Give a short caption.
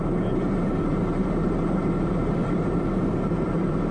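Cabin noise of a Piper M600 single-engine turboprop in flight: a steady, loud drone from its Pratt & Whitney PT6A turbine, propeller and airflow, holding a constant pitch with no change in power.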